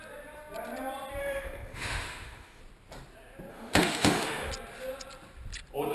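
Voices in the first two seconds, then two sharp bangs about four seconds in, a quarter of a second apart.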